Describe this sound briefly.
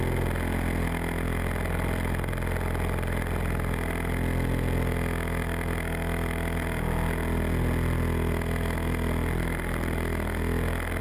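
Model aircraft's motor and propeller running, heard up close on the aircraft.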